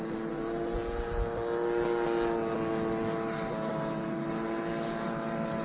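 Radio-controlled model airplane's engine running steadily in flight, stuck at a fixed throttle after loss of throttle control and left to run until the fuel is gone. Its pitch rises and falls slightly as the plane passes.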